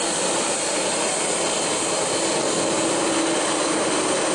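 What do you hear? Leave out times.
A Boeing 747-400's four jet engines run at taxi power as the airliner rolls and turns at the runway end, a steady roar with a high whistling whine.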